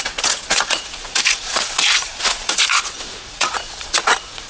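A blade chopping into coconut palm wood: quick, sharp, irregular strikes, often in pairs, about three a second.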